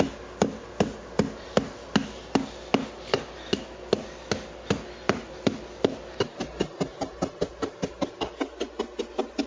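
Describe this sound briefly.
Wooden mallet pounding damp refractory castable down into a furnace base ring to pack it.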